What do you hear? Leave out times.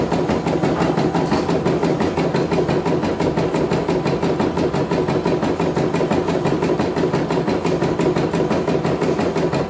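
CNY E900 computerised embroidery machine stitching a design, its needle bar running in a fast, steady rapid-fire rhythm.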